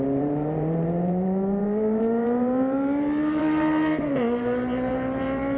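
Motorcycle engine accelerating hard, its pitch climbing steadily, then dropping sharply at a gear change about four seconds in and climbing again.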